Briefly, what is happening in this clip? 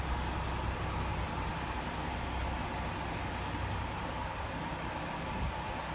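Diesel engine of a concrete pump truck running steadily at low revs.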